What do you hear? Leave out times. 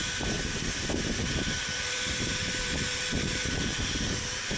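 iBELL HG20-82 2000 W heat gun running, blowing hot air onto a UPVC pipe tee to soften it. It makes a steady rushing hiss with a faint high whine over an uneven low rumble.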